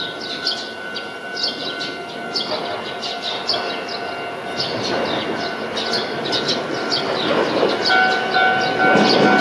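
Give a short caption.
Birds chirping over faint background hum.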